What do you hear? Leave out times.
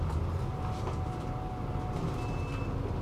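Inside a moving city bus: steady low engine and road rumble with a faint whine.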